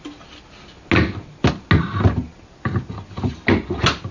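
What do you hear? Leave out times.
Hard knocks and clacks of a polystone statue's cape piece being handled and fitted onto its base.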